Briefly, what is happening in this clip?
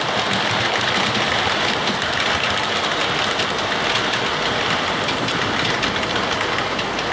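OO gauge model HST train running on layout track.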